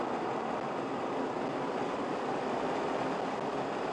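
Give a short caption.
Car engine running under load, heard from inside the cabin.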